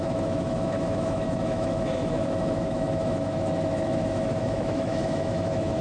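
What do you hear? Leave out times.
Helicopter cabin noise heard from inside the aircraft: a steady drone of engine and rotor with a constant whine over it, unchanging throughout.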